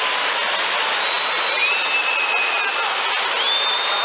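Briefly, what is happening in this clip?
A landslide: rock and earth pour down a steep hillside in a continuous rushing noise.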